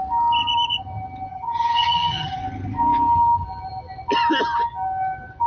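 Ambulance siren sounding a two-tone hi-lo call, alternating between a higher and a lower pitch about every two-thirds of a second.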